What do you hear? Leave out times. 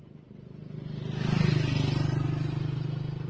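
A motorcycle passing close by.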